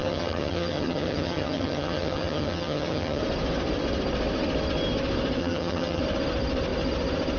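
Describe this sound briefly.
Lathe running steadily while a worm-shaped cutter turns in mesh with a gear wheel, cutting its teeth; a constant machine hum with one steady tone.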